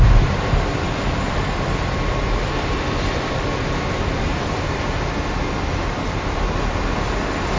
Coenhavenweg, Amsterdam, Nederland - Wasted Sound Bunge
Wasted sounds is a project where I am looking for sounds that won't be heard or that are considered as noise.
Noord-Holland, Nederland, 7 November 2019